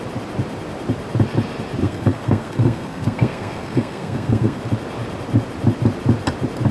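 Soft, irregular low knocks and taps, about two to four a second, from hands handling the plastic front end of a Team Associated NTC3 nitro RC car while screws are driven into the transmission case braces with a hex key, with a few sharper clicks near the end.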